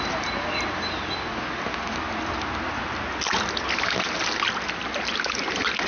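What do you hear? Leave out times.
Water lapping and sloshing around a small fishing boat, with scattered sharp clicks and knocks from handling in the boat.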